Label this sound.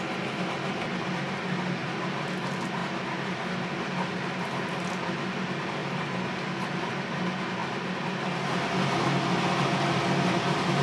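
hum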